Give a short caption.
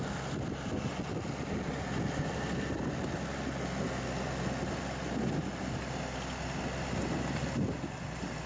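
New Holland tractor's diesel engine working under load as it pulls a reversible plough, loud and rough.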